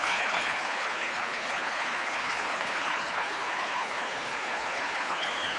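Crowd applauding steadily in an indoor tennis arena, with a faint whistle near the start and another near the end.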